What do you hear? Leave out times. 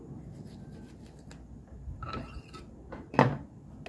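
A kitchen knife cutting into a red onion held in the hand, faint crisp snips as the blade scores the layers.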